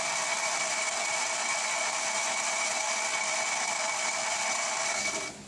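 Electric starter motor cranking a 1959 Fiat 500's 479 cc air-cooled two-cylinder engine, a steady whine that cuts off about five seconds in. The engine does not fire, because the ignition has not been switched on.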